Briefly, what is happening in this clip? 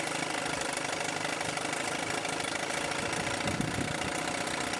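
1988 Sears Gamefisher 9.9 hp outboard, a Force/Chrysler twin-cylinder two-stroke, running steadily with its lower unit in a test tank of water. It is pumping cooling water through its newly replaced water pump impeller.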